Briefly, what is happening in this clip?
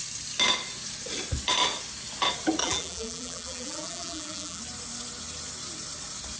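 Kitchen faucet running steadily into a stainless steel sink as dishes are rinsed under it.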